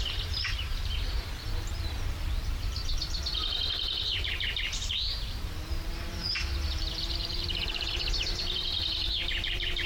Sunday morning stroll
Sunday morning, spring, birds, Barr Lane, Chickerell
Chickerell, Dorset, UK, 10 April 2011, ~14:00